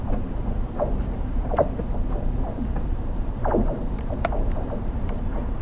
River ice
Ice covers the Seoksa river bank to bank at the river-mouth and starts to grow out into Chuncheon lake.